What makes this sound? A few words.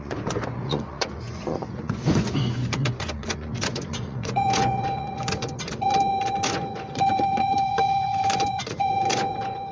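car chime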